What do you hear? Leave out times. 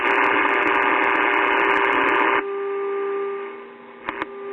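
A 1940s Emerson five-tube radio's speaker plays the signal generator's steady modulation tone, about 400 Hz, under loud hissing static.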